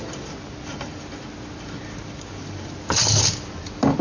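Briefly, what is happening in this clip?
Small metallic clicks and clacks of pliers and a brass plate as a tight rivet pin is forced through the drilled hole.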